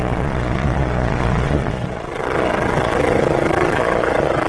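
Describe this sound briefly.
AgustaWestland twin-turbine rescue helicopter powering up for takeoff: a steady low rotor-and-engine drone under a high turbine whine that slowly rises in pitch.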